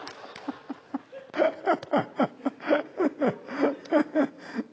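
People laughing. It starts about one and a half seconds in as a run of short, pitched ha-ha bursts, about four a second, and dies away near the end.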